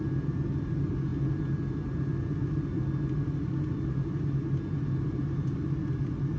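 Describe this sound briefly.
Boeing 757-200 jet airliner heard from inside the passenger cabin: a steady, even rumble of engine and airflow noise, with a faint steady whine above it.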